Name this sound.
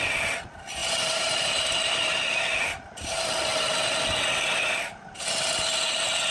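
wood lathe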